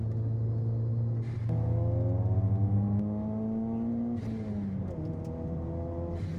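Toyota Celica GT-Four's turbocharged 3S-GTE four-cylinder engine heard from inside the cabin, pulling hard with rising revs from about two seconds in, then dropping back a little past four seconds with a short hiss of the blow-off valve venting as the throttle closes.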